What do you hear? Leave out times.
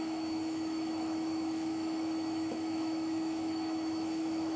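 A 1979 Hitachi CV-95N commercial tub vacuum cleaner with an 800-watt motor, running steadily at one pitch with a thin high whine, while its floor tool is pushed over carpet.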